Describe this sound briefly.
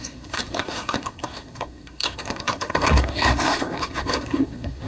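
A toy car's blister package being torn open by hand: the plastic blister is pulled off its cardboard card and the paper backing is picked and ripped away. There is intermittent tearing, scratching and crinkling, with scattered sharp clicks and a few louder knocks.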